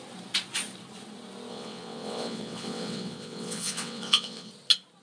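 A motor engine running steadily with a slightly wavering pitch, fading out near the end. Sharp metal clinks from the sheet-metal strip being handled cut across it, the loudest two about four and a half and five seconds in.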